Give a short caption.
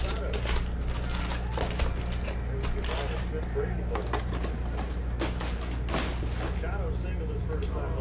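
Foil trading-card pack wrappers crinkling and tearing as packs are handled and ripped open.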